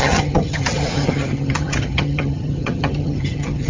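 Scattered light clicks and taps of a hand tool working on an oil burner's housing, with one sharper click about half a second in, over a low steady background hum.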